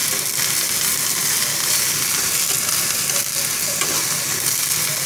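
Eggplant strips sizzling in a little oil in a nonstick frying pan over high heat, steadily hissing, while a wooden spatula stirs them with scattered light scrapes and taps on the pan.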